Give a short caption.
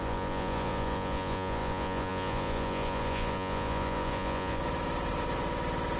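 Tobu 850-series electric train at a standstill, its underfloor machinery, most likely the air compressor, running with a steady hum and whine.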